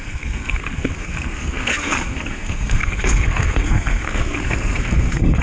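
Mountain bike rolling down a rocky trail, tyres crunching and the bike knocking and rattling over rocks, with wind rumbling on the camera microphone. The knocks come thickest near the end.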